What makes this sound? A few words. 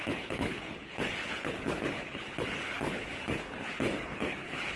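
fireworks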